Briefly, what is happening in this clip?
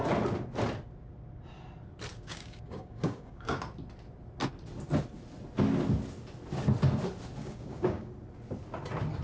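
Kitchen tap running into a stainless steel sink, filling a glass, among the knocks and clinks of dishes being handled at the counter.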